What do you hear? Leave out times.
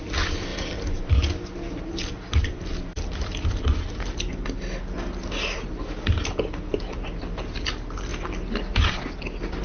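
Rice and curry being mixed by hand on a steel plate: wet squishing and irregular clicks of fingers tapping and scraping the metal.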